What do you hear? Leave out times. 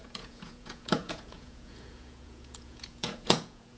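Light, scattered clicks and taps of a precision screwdriver turning out a screw from an SSD's casing and the casing being handled on a wooden tabletop.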